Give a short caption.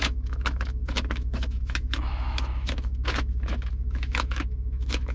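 Packaging of a portable camping gas stove being handled and opened: repeated scrapes, taps and clicks of the cardboard box and the plastic carrying case.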